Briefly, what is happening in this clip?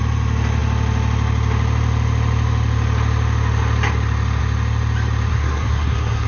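Skid loader engine running steadily at a constant speed, with a few light clicks over it.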